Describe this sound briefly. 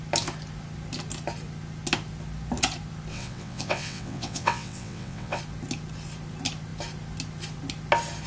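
Fried potato slices being tipped out of a nonstick frying pan into a plastic beaker of beaten egg: irregular light clicks and taps of utensil and pan.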